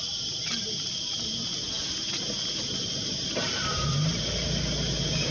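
A steady, high-pitched insect chorus of forest crickets or cicadas. About three and a half seconds in, a vehicle engine comes in low and keeps running, growing louder.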